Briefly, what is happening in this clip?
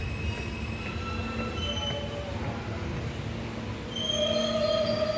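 New York City subway train pulling in along the platform, its rumble fading as it slows, with the steel wheels squealing.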